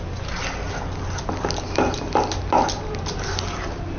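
Steel spoon stirring thick besan batter in a stainless steel bowl, with a few irregular clicks and scrapes as the spoon hits the side of the bowl.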